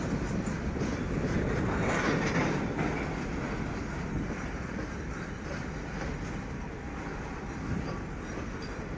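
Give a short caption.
Long goods train of covered freight wagons rolling past at close range.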